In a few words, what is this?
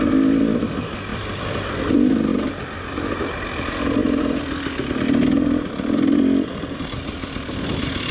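motorcycle engine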